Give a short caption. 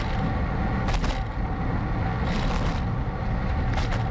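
Wind buffeting an action camera's microphone on a moving ride, over a steady whine.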